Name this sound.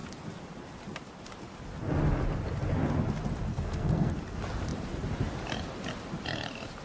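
thunderstorm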